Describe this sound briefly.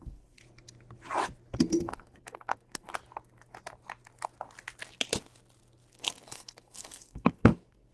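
Plastic shrink-wrap being torn and crinkled off a hockey card box, in a string of irregular crackles and rustles with handling knocks, over a faint low hum.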